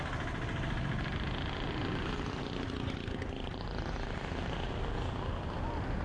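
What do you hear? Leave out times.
Steady road and wind noise of a moving car heard through an open window, with street traffic around.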